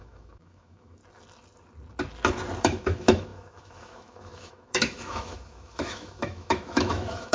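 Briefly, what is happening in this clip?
A metal spoon stirring and folding cooked rice in a stainless steel pot, scraping and clinking against the pot.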